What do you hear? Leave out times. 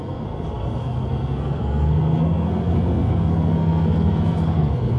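Caterpillar C9 ACERT diesel engine of a 2004 Neoplan AN459 articulated bus, heard from the rear seats inside the bus.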